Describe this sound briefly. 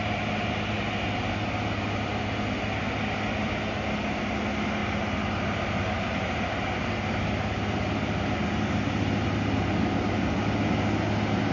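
Diesel engine of a box truck climbing a steep grade, a steady low drone that grows gradually louder as the truck comes up the hill toward the listener.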